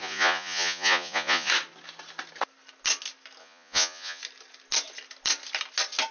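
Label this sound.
table saw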